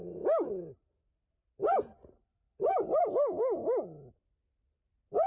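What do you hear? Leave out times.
A dog barking in quick runs of several barks each.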